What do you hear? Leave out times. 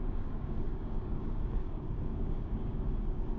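Mercedes-Benz E 220d estate with its four-cylinder diesel, driving at a steady pace: continuous rumbling road, tyre and wind noise with a low engine drone, unchanging throughout.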